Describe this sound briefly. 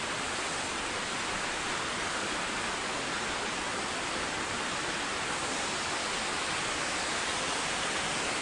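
Water rushing over a weir and down through rocky rapids.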